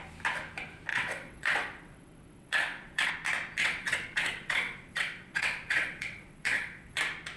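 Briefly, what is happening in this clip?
Aluminium foil stretched over a hookah bowl being pierced with a pointed pick.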